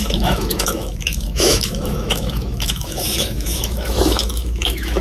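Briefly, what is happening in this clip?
People chewing and crunching food while eating a rice meal by hand. Many small mouth clicks.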